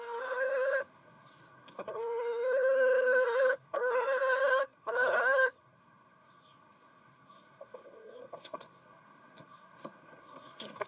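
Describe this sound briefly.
Hens cackling loudly close by.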